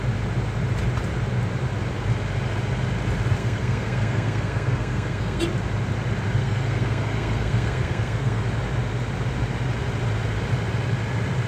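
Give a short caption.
Steady road and engine noise of a moving car heard inside its cabin.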